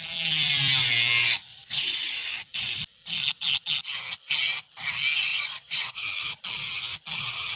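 Small electric sanding drum, a sandpaper sleeve on a hand-held motor, grinding the edges of a PVC cab. It grinds continuously for about a second and a half, then in short bursts, about two a second, as the piece is pressed on and lifted off.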